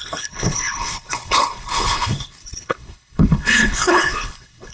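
Stifled male laughter: short breathy, panting laughs in an irregular string, with a louder burst of laughter about three and a half seconds in.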